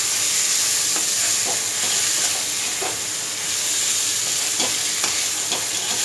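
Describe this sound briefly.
Metal spatula stirring and scraping kidney beans through sizzling tomato masala in a kadhai, with a steady frying hiss underneath and a few sharper, uneven scrapes against the pan.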